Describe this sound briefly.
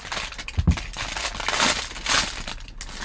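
Foil wrapper of a baseball card pack crinkling and rustling as it is torn open and peeled off the stack of cards.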